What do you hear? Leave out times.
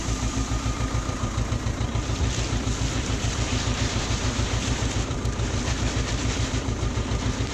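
A John Deere tractor's diesel engine running steadily, its firing beat even throughout.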